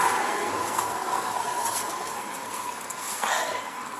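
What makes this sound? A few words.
water trickle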